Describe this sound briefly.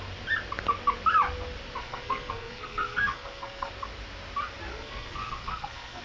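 Shih tzu puppy whimpering and yipping: many short, high-pitched squeaky cries, on and off.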